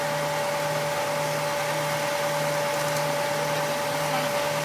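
A crane's engine running steadily: a constant high whine over a low, slightly pulsing hum.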